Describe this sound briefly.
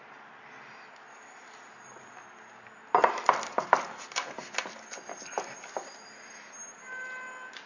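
Wooden rolling pin rolled and pressed over giant isopod legs on a wooden cutting board, cracking and flattening the shells to squeeze the meat out.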